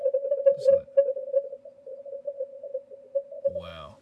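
A digital-mode signal coming through a Yaesu FTdx5000MP ham receiver set for CW, heard as one steady warbling tone that chops rapidly up and down in level.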